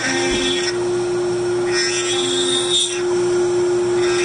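CNC router spindle driving a small twist drill bit, peck-drilling into a pine 2x4. A steady whine runs throughout, and three bursts of cutting noise come about every two seconds as the bit pecks into the wood.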